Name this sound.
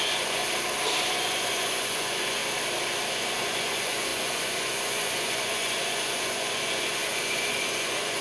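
belt sander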